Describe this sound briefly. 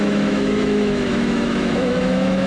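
Sportbike engine running under way.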